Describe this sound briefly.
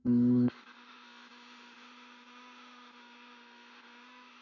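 A man's steady humming on a long, slow exhale, Bhramari (humming-bee) breath, held at one low pitch.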